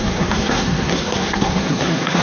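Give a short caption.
Kayak paddling: the paddle dipping and splashing in the water, with scattered drips and a low rumble of wind on the microphone that comes and goes.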